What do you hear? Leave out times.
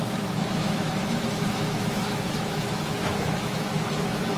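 Steady motor hum with an even hiss over it, unchanging throughout, as diced pork belly fries in a wok.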